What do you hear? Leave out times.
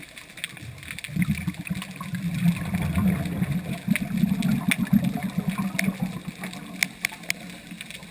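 A scuba diver's regulator breathing underwater.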